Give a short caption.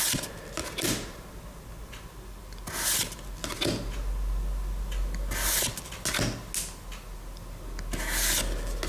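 Pokémon trading cards being handled one at a time.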